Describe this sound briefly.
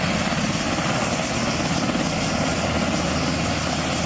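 UH-60 Black Hawk helicopter running close by: a loud, steady mix of rotor noise and turbine engine sound from its twin turboshaft engines and main rotor.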